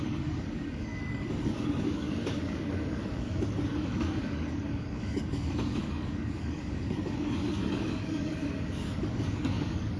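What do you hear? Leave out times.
Double-stack intermodal well cars of a freight train rolling past: a steady rumble of steel wheels on the rails, with wheels clicking over rail joints.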